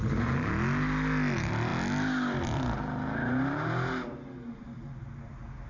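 Dodge Charger Scat Pack's 392 HEMI V8, brand new and still in its break-in period, revved hard as the car launches and spins its tyres, the engine pitch rising and falling several times over tyre noise. The engine noise drops away after about four seconds.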